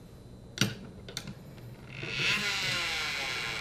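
Light clicks and knocks of the plastic ice maker auger motor housing being handled, with a rubbing scrape lasting over a second from about two seconds in and a knock near the end.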